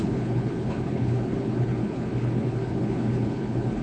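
Steady low hum under an even hiss, with a short click right at the start and a fainter one about a second in.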